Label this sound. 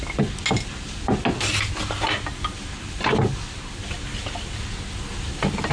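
wood and water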